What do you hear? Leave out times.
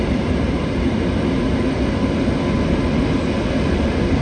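Goods train hauled by a pair of Indian Railways electric locomotives coming out of a tunnel and passing close by: a steady low rumble that slowly grows louder.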